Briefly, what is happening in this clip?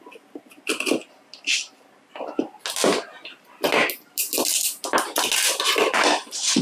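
A jigsaw's universal motor being pried out of its plastic housing with a screwdriver and handled: a run of irregular clicks, cracks and scrapes of metal on plastic.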